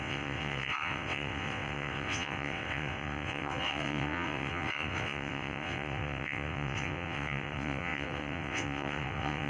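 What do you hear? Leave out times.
Hand kneading oiled maida dough in a ceramic plate.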